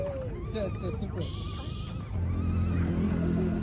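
Voices of adults and children talking and calling out at a busy roadside food stall. From about two seconds in, a steady low engine hum from a motor vehicle running close by joins them.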